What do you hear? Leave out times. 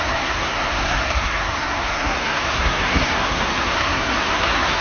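Small waves washing up on a sandy beach.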